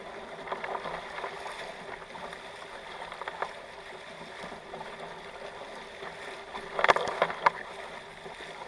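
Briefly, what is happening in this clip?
Water rushing steadily along the hulls of a kayak catamaran under sail, with a few short, louder splashes of waves against the hulls.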